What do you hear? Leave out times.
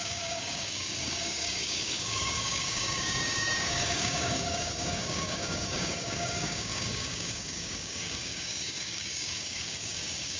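Freight cars rolling past on a curve, their steel wheels squealing against the rail over the steady rumble of the train.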